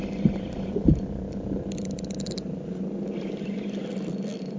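Spinning reel being worked against a hooked fish: a burst of rapid clicking about two seconds in, after two soft knocks, over a steady low hum.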